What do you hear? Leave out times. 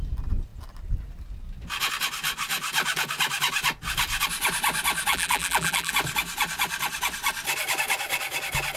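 Thin-bladed wooden frame saw cutting across a wooden block by hand.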